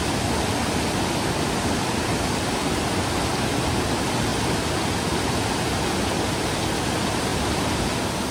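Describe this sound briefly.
Panther Creek, a fast mountain creek, rushing over rocks in a steady whitewater rush.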